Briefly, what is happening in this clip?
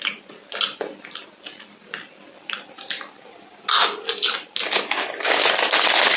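Crunchy Kurkure corn snack pieces being bitten and chewed, in irregular crunches with pauses between bites.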